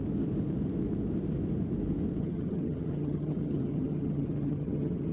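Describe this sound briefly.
Cabin noise inside a Boeing 757-300 airliner moving along the runway: a loud, steady low rumble from the jet engines and airframe that stays even in level and pitch.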